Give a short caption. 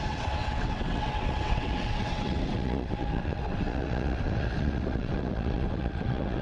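Airbus A320neo's CFM LEAP-1A turbofans at takeoff thrust during the takeoff roll: a loud steady jet rush with a clear fan whine.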